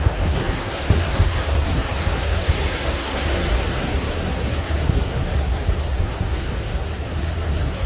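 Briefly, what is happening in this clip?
Storm wind from Hurricane Ian blowing through trees, with a steady low rumble of wind buffeting the microphone.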